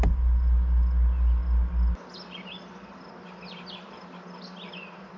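Loud low rumble with two sharp clicks near the start, cutting off abruptly about two seconds in. Then songbirds chirping over a faint steady hum.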